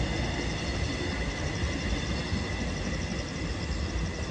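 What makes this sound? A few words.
train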